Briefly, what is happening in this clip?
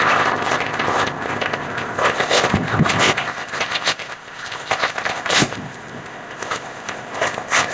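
Plastic bubble-lined mailer envelope crinkling and crackling as it is handled and pulled open by hand.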